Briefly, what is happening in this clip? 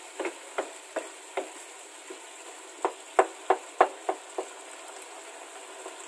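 Wooden spoon stirring a chunky tomato-and-onion sauce in a nonstick frying pan. It clacks and scrapes against the pan irregularly, over a low, steady sizzle from the simmering sauce.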